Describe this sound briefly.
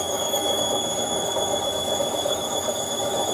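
Indesit front-loading washing machine running, with a high motor whine that rises slowly in pitch over a steady hum.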